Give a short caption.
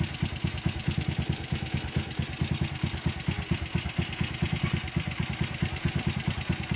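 Motorstar Xplorer Z200R's 200cc single-cylinder pushrod engine idling steadily, with a rapid, even beat of firing pulses.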